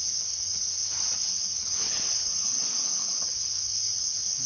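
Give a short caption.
Steady, high-pitched chorus of insects, unbroken throughout.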